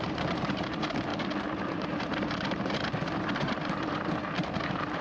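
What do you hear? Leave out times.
Bikepacking bicycle riding along a track.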